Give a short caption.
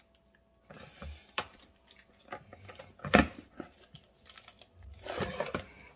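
A metal tortilla press and paper being handled on a wooden countertop: scattered light knocks and clacks.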